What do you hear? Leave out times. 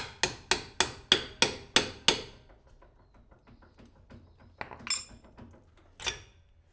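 Steel hammer blows driving the kingpin up out of an MG TC front stub axle.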